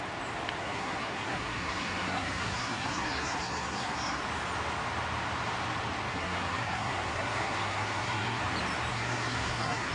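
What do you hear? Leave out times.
A vehicle engine's low hum, slowly growing louder through the steady outdoor noise, with birds chirping now and then.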